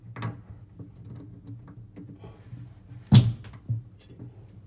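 A small flat-bladed screwdriver clicking and scraping against the metal tap body while prising a tight plastic ring out of the spout socket, with one louder knock about three and a half seconds in.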